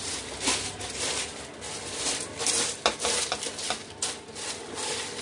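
Crisp fried poha flakes rustling and scraping on a stainless steel plate as a hand tosses and mixes them, with many irregular sharp clinks against the metal.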